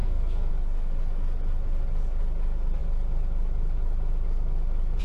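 Scania OmniCity double-decker bus engine idling steadily, a low hum heard from inside the upper deck, with a brief hiss near the end.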